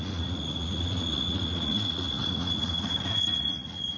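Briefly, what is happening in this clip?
Double-stack intermodal freight train passing close by, its cars' steel wheels rumbling continuously on the rail.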